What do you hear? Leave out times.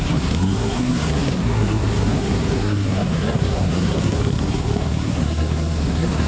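A loud, steady low rumble with indistinct voices, no words clear enough to make out.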